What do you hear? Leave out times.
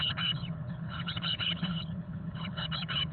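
Chickadees calling inside a nest box.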